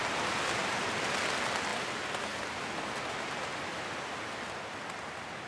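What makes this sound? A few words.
rain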